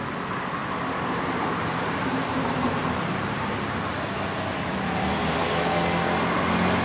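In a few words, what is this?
motor vehicle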